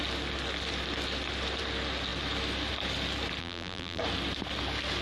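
Sliced mushrooms, bell pepper, onion and longganisa sausage sizzling steadily as they sauté in a frying pan, with a few light clicks.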